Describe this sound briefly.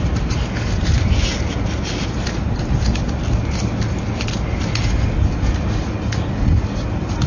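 A sheet of paper being handled and creased by hand while folding a paper plane: scattered crinkles and rubbing over a steady low hum.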